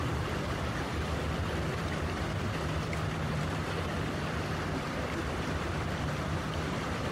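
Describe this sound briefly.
Steady rush of a shallow river flowing over a riffle, with a faint, steady low hum underneath.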